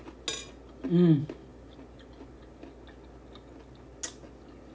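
Eating sounds: a fork clicks sharply against the plate twice, once about half a second in and again near the end, with soft chewing between. About a second in comes a short hummed 'mmm' that rises and falls in pitch.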